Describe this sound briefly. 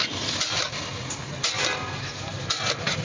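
A metal serving spoon scraping and clinking against the inside of a large metal biryani deg as rice is scooped out: a string of short irregular clinks and scrapes over a steady low background rumble.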